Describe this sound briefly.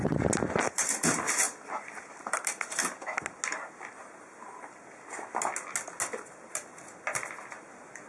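A small dog pawing at an aluminium chest to get at a treat ball on top of it: scattered clicks and short scraping bursts, busiest early on.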